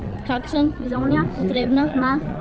Stazione Topolo 1999, children speaking Slovene and Italian
Grimacco UD, Italy, 11 May